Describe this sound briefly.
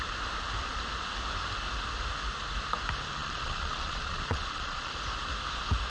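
Stream water rushing below a small dam, a steady hiss with a low rumble, broken by a few sharp knocks.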